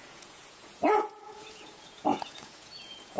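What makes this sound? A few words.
dog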